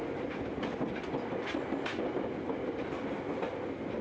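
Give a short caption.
Seibu 2000 series electric train heard from inside the car.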